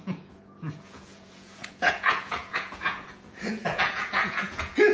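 Pet dog whimpering and huffing in a quick run of short sounds, then a louder falling whine near the end: the dog begging for a bite of food.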